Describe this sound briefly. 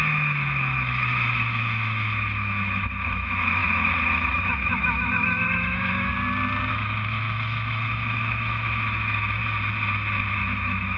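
Radical sports racer's engine heard onboard.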